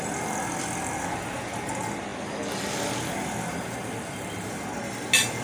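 Steady low background rumble, with one sharp metallic clink near the end as a metal spoon is set down against the plate.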